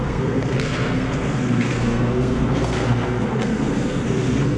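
Ice rink ambience: a steady, loud rumble with several sharp clacks of hockey sticks and pucks, about five in all, echoing in the arena.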